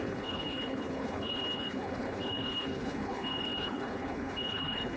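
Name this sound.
reversing alarm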